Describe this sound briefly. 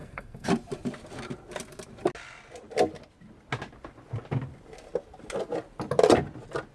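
Poorly wetted-out fiberglass being handled, cracked and pulled away from a sailboat's hull by hand: scattered clicks and crackles.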